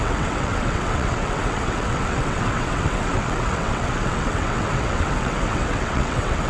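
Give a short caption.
Steady, even recording hiss with a faint high-pitched tone running through it; no distinct footsteps or rustles stand out.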